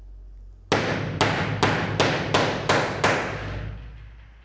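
A steel-headed hammer strikes a manual installation tool seven times in quick succession, about three blows a second, driving a threaded Clinsert insert in by hand. The last blow rings out and fades.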